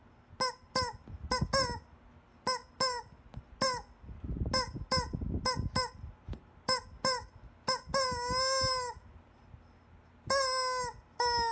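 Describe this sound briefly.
Yellow rubber chicken squeeze toy squeezed over and over, letting out short pitched squeaks, mostly in quick pairs.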